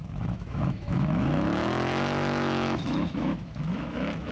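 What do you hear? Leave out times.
Engine of a high-powered Formula Offroad hill-climb buggy revving hard, its pitch rising and falling repeatedly as it claws up a loose dirt slope with wheels spinning.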